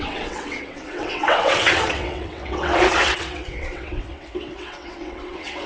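Feet wading through shallow stream water in a cave passage, with three sloshing splashes in the first half, then a quieter wash of water.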